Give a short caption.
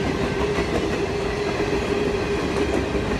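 Freight train of covered hopper cars rolling steadily past: continuous wheel-on-rail rumble with clickety-clack over the rail joints and a steady tone held throughout.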